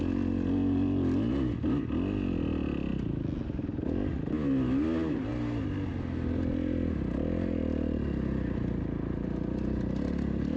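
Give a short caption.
Motocross dirt bike engine revving up and down through the gears as it is ridden around a track, its pitch rising and falling again and again.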